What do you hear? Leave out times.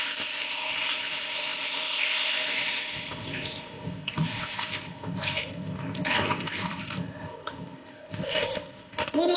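Tomatoes cooking in an aluminium kadhai, stirred and scraped with a spoon against the metal pan over a steady hiss.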